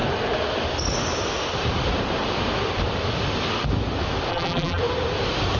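BMX bikes rolling over indoor skatepark ramps: a continuous tyre rumble, with a sharp knock about three and a half seconds in.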